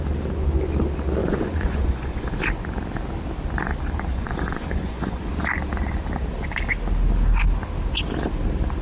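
Young Maine Coon kitten purring steadily as a low rumble while it play-bites and paws a hand, with faint scattered clicks and rustles of fur and mouth.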